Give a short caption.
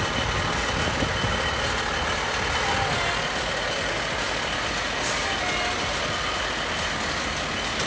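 A fire engine drives slowly past close by, its engine running steadily.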